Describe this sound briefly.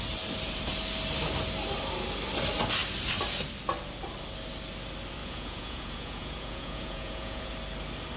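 Napkin packing and bagging machinery running with a steady hum.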